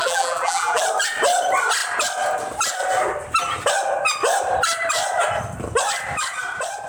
Sound effects > Animals
Dogs - Various Dogs Barking in Shelter, Various Perspectives
Those are different dogs at my local animal shelter barking, whose barking was recorded with an LG Stylus 2022 and those may include pit bulls, bulldogs, and mutts.